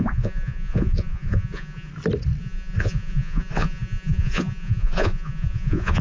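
Irregular sharp clicks and knocks, about a dozen, of fishing tackle being handled aboard a jet-ski, over a steady low rumble of water and wind.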